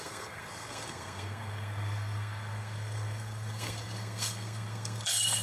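A steady low motor hum, such as a distant engine, grows louder about a second in and holds. A short sharp burst of sound comes near the end.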